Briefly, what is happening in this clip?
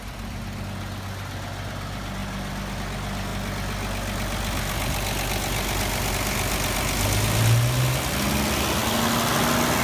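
Engine of the REO 2½-ton military truck running, brought up to a fast idle.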